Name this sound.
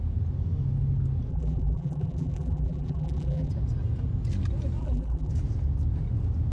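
car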